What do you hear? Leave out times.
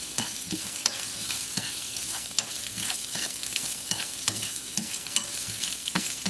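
Shiitake mushrooms and minced lemongrass sizzling in hot oil in a nonstick frying pan, stirred with chopsticks that click and scrape against the pan at irregular moments.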